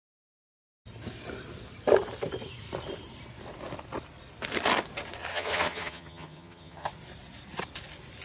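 Outdoor garden sound starting about half a second in: a steady high-pitched insect drone, with scattered rustles and knocks of hands handling plastic plant pots and soil, and water poured from a container onto the soil around the middle.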